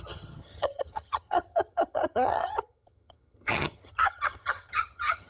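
A quick run of high-pitched dog yaps, about four a second, then after a short pause a second run of short, higher calls from an orange tabby cat.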